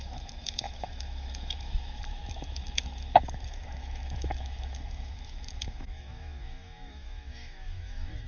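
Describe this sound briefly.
Underwater hiss with scattered sharp clicks.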